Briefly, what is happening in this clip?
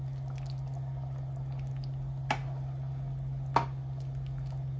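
Metal ladle and utensils clinking and scraping against a stainless steel pot of soup.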